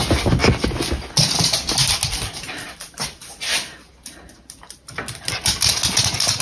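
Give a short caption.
Dogs moving about quickly on a hard floor, their claws clicking and pattering in quick runs.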